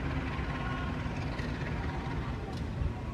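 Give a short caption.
Steady low rumble of a CC 203 diesel-electric locomotive approaching the station.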